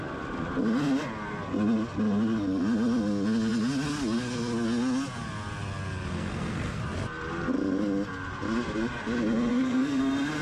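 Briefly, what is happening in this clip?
Dirt bike engine being ridden hard, its note rising and falling again and again as the rider works the throttle and shifts along the trail.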